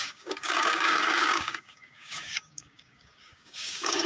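Old engine oil draining from the sump of an Ajax Fiori Argo 2000 concrete mixer into a plastic drum, splashing and gurgling near the end. A short noisy burst about a second in. The oil is thick and black, long overdue for changing.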